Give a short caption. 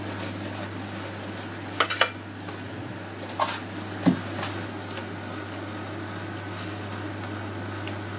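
Scattered clinks and knocks of a knife and an ice cream scoop against a stainless tray, a wooden board and a plastic tub, over a steady low hum.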